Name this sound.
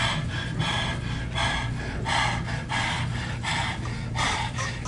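breathing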